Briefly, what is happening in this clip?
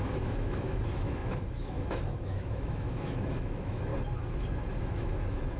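Passenger train carriage rolling slowly as the train pulls away, heard from inside the carriage: a steady low rumble from wheels and running gear.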